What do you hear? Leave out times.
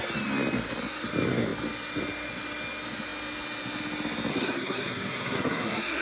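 Electric hand mixer running steadily, a motor whine that wavers slightly in pitch, its beaters churning thick mashed potatoes with irregular knocks against the bowl.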